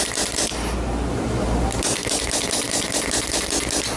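Rapid runs of fine crackling clicks from hands rubbing and working over a bare foot: one run at the start that stops about half a second in, then another from about two seconds in.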